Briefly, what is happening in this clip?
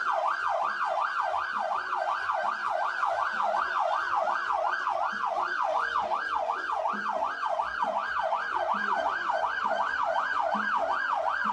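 Siren in a fast yelp, its pitch rising and falling quickly and evenly without a break.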